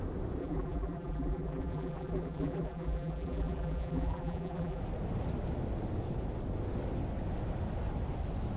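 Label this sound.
car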